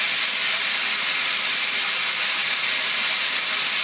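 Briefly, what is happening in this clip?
CNC lathe machining, a loud steady hiss throughout.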